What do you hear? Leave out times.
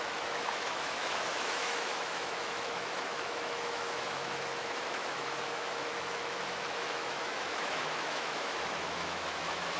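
Rushing, churning water of a dam tailrace as the gates are opened wide: a steady noise of turbulent water.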